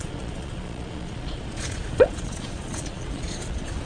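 Crisp seasoned laver sheets crunching faintly as they are bitten and chewed, in scattered light crackles. A short rising tone about one and a half seconds in.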